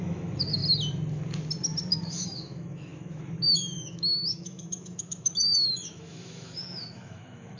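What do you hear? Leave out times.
Birds chirping and whistling.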